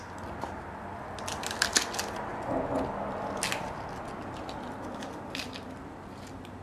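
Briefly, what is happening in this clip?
Kitchen food-prep sounds: irregular sharp clicks and taps of utensils, some ringing briefly.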